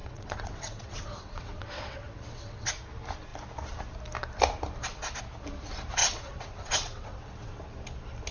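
A snap-off utility knife blade sawing through the rubber outsole and bead-type Boost foam midsole of an Adidas running shoe, making irregular short crackles and scrapes with each stroke, over a steady low hum.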